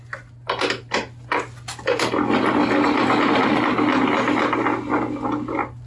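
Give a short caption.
Table saw blade being cranked up by its height handwheel: a few separate knocks.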